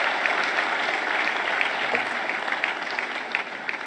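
Audience applauding steadily in a large hall, slowly fading toward the end.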